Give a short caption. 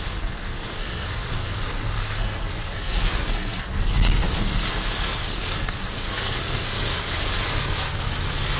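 Heavy rain beating on a moving car's windshield and roof, heard from inside the cabin over steady engine and tyre noise.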